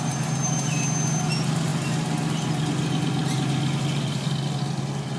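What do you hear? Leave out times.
Hot rod engine in a 1930s Ford two-door sedan, idling steadily with an even low note and no revving as the car rolls away slowly.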